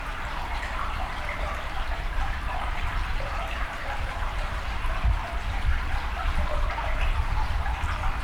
Wladyslawowo, Chlapowski alley
a creak flowing in a tunnel in Chlapowski alley